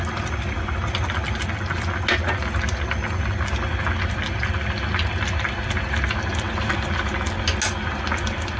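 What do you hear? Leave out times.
Broth simmering and bubbling in a pot as cornstarch slurry is stirred in to thicken the sauce, over a steady low hum.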